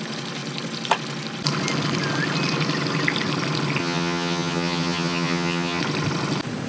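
Lake water lapping and splashing against a small boat's hull, with one sharp click about a second in.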